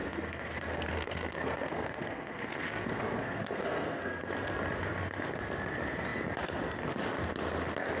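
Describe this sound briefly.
Dense, continuous crackling and popping of many firecrackers and fireworks going off across a city, with sharper bangs scattered throughout.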